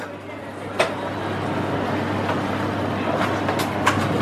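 Steady background din of a busy food hall, broken by a few sharp clicks, the loudest about a second in.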